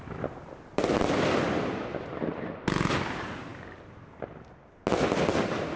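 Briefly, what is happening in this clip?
Alpha Edition fireworks battery firing aerial shells.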